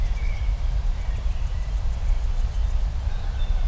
Berlin, Buch, Mittelbruch / Torfstich - wetland, nature reserve
10:00 Berlin, Buch, Mittelbruch / Torfstich 1
19 June 2020, 10:00